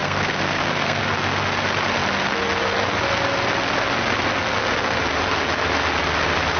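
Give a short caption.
Steady rain, an even unbroken hiss.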